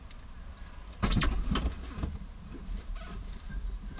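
Clunks and rattles from a small old motorcycle being wheeled and handled at the van's open rear, with a cluster of sharp knocks a little over a second in, heard from inside the van.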